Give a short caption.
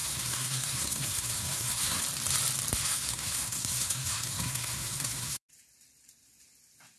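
Chive-pancake (buchujeon) batter with shrimp and carrot sizzling as it fries in a non-stick frying pan.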